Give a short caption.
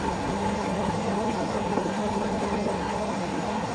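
Milling machine running steadily with the cutter fed down into the work, milling a taper: an even machine hum with a low and a higher steady tone that does not change.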